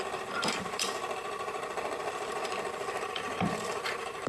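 Spring-driven clockwork movement of an antique oak-cased fly trap running with a steady fine whirr. A few sharp clicks come through it, the loudest near the end.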